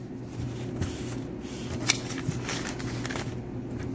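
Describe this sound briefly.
Sheets of paper being leafed through and handled on a desk, with scattered taps and rustles over a steady low hum.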